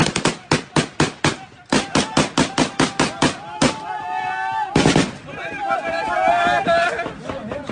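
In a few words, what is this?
gunfire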